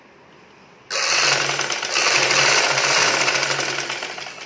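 Vidya sewing machine stitching through fabric: it starts abruptly about half a second in, runs fast with a rapid, even rattle of needle strokes over a steady hum, then slows and stops near the end.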